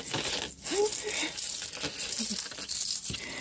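Shell and bead necklaces clicking and rattling against each other as gloved hands sort through a tangle of them, with light crinkling throughout. A couple of brief murmured hums from a person come about a second in and again about two and a half seconds in.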